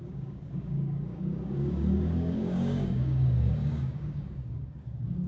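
A low motor-vehicle engine rumble that swells to a peak about halfway through and then fades, like a vehicle going past.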